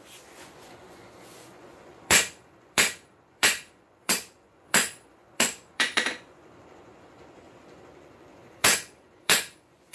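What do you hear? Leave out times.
Hand hammer striking red-hot high-carbon steel on an anvil to forge a square punch taper.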